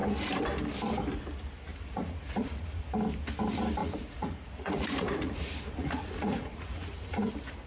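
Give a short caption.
A 1923 Fairbanks Morse 1½ hp hit-and-miss engine is turned over by hand for a cold compression test.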